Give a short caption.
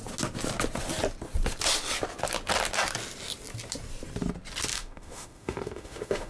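A cardboard box being slit open with a box cutter and pulled apart.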